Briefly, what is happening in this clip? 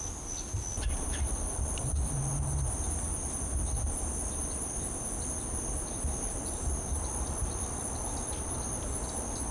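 Insects trilling steadily in two high, unbroken tones.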